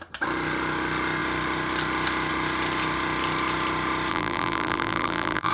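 Vacuum sealer's pump running steadily as it draws the air out of a bag, after a click as the lid is pressed down. Near the end the sound dips briefly, then carries on with a brighter, higher tone.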